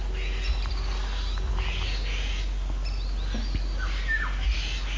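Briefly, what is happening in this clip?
Several forest birds calling and chirping, with short high notes overlapping throughout. A few soft low thumps come through.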